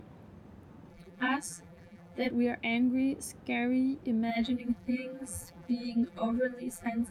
The reading group Decol_IfKiK was distinguished by the fact that they read different narratives in certain places in Berlin, which for many represent an unknown connection with German colonialism. Places, houses, monuments receive new narratives for a more open discourse about our common colonial past.
at this site, the former News Agency for the Orient (NfO)
Shortly after the outbreak of the First World War in August 1914 was the following November, the founding of the News Office for the Orient (NfO) by the Foreign Office and the Politics Department in the Deputy General Staff. The stumbling block to founding the NfO was a proposal by the diplomat and archaeologist Max von Oppenheim. In order to weaken the enemy forces, especially the British and French, von Oppenheim proposed to stir up insurrection in the British and French colonies of the Near and Middle East.